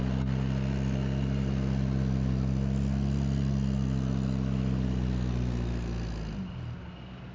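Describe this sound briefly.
Small 4x4 engines revving and labouring in mud, their pitch rising and falling with the throttle.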